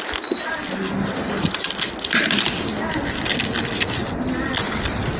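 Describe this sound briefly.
Garlic being peeled by hand with a small knife over a wooden board: light clicks and crackling of the papery skin.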